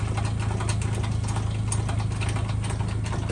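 Pickup truck engine idling steadily, with scattered light clicks of a boat-trailer jack being cranked and hitch hardware being handled.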